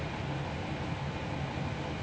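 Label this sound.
bus engine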